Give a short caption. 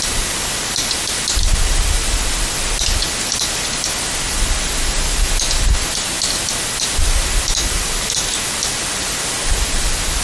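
Computer mouse clicking: short, sharp clicks coming singly and in quick little clusters at irregular intervals.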